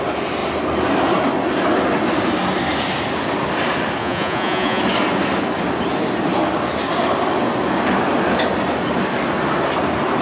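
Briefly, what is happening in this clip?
Freight train of tank cars rolling past: a steady rumble and clatter of steel wheels over the rails and rail joints, with an occasional brief wheel squeal.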